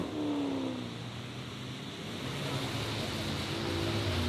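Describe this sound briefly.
Several cars accelerating away one after another, each engine note climbing in pitch as it pulls through the gears and dropping as the car passes, over the hiss of tyres on the wet road.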